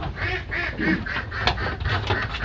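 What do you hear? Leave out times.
Garut sheep bleating.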